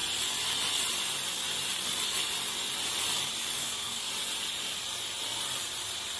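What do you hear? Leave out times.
Four-stroke petrol brush cutter with a nylon trimmer-line head running steadily at cutting speed, the spinning line whirring as it cuts grass.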